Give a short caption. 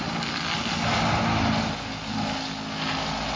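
A Cat compact track loader's diesel engine runs under load while its Alpha Wolf XP heavy-duty brush cutter spins and chews through brush.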